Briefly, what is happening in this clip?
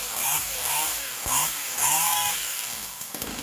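Small two-stroke engine of a mini dirt bike running and being revved in repeated short blips, the pitch rising and falling with each twist of the throttle.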